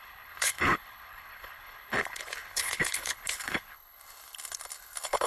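A spring-powered bolt-action airsoft sniper rifle (Tokyo Marui VSR-10) fires once with a single sharp crack under half a second in, over a steady faint hiss. About two seconds later comes a quick run of eight or so sharp mechanical clicks and knocks, then fainter hiss with a couple of small ticks.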